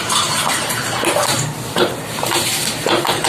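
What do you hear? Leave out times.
Thick spinach gravy bubbling in a pan over a raised flame, giving faint, irregular pops and blips as bubbles burst.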